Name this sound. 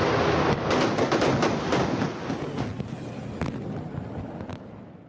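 fireworks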